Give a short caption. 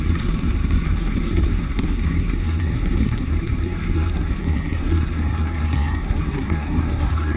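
Turbocharged LT1 V8 of a 700-plus-horsepower street truck cruising, heard from inside the cab.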